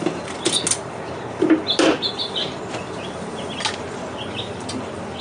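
Scissors snipping through a piece of red reflective tape, with a few sharp clicks and light handling noises on a tabletop; the loudest click comes a little over one and a half seconds in.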